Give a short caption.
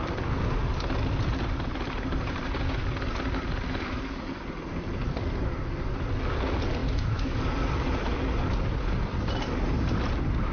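Rush of wind on the camera microphone as a GT Fury downhill mountain bike descends a dirt jump trail at speed, with its tyres rumbling over packed dirt and scattered knocks and clatter as the bike hits bumps and lands jumps.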